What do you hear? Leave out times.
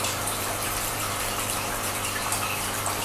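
Aquarium pump running steadily: a constant electrical hum with moving, trickling water.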